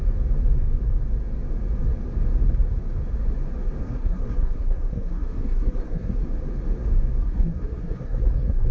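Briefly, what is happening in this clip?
Steady low rumble of a vehicle driving slowly on a dirt track, engine and tyre noise heard from inside the cabin.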